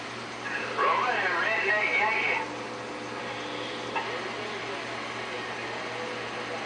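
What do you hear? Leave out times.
Galaxy Saturn base radio's speaker giving a steady hiss of receiver static, broken by two stretches of voices coming in over the air.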